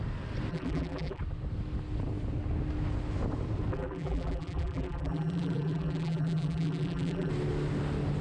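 Yamaha 115 outboard motor driving a motorboat at speed, with heavy wind buffeting the microphone and water rushing along the hull. The engine's steady drone stands out more clearly from about five and a half seconds in.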